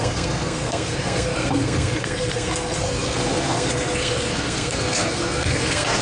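Chicken and onions simmering in a creamy sauce in a skillet, bubbling, with scattered soft clicks and scrapes from a silicone spatula stirring the pan, over a steady hum.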